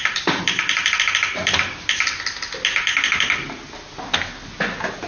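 Fast runs of small clicks, about ten a second, each run under a second long, from a chess clock being set by hand. Two louder single knocks come near a half and one and a half seconds in.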